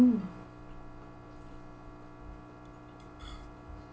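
A short closed-mouth "mmm" of enjoyment from a woman chewing food, rising then falling in pitch, just at the start. After it, faint eating and utensil sounds over a steady electrical hum.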